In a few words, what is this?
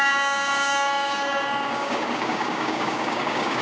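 train horn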